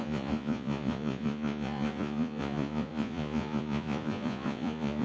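Drum-cheer drum line playing a fast, continuous beat of rapid, evenly spaced strokes.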